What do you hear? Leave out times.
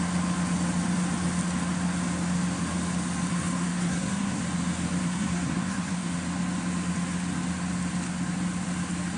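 Kubota DC105X rice combine harvester running under load as it cuts and threshes rice.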